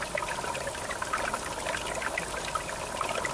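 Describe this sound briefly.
River water trickling and babbling steadily, a continuous rush dotted with many small splashes.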